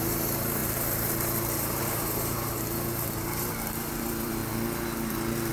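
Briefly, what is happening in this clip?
Petrol walk-behind rotary lawn mower running steadily while cutting grass.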